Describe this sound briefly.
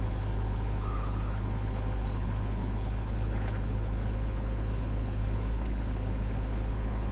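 Hyundai Robex mini excavator's diesel engine running steadily under working load, with its hydraulics, as the bucket digs.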